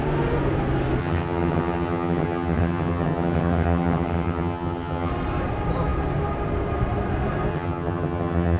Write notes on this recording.
bob smith spring cup ... 600cc group B practice ... luhd pm-01 mics to zoom h5 ...